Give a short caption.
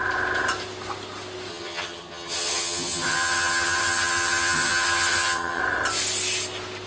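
Dual-action airbrush spraying acrylic paint in spurts of hissing air with short pauses, while a small tankless compressor runs with a steady hum and whine. The compressor cuts out a few times, each time shortly after the spraying stops, and starts again soon after the spraying resumes.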